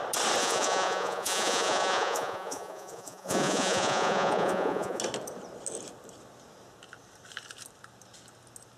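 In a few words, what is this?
pistol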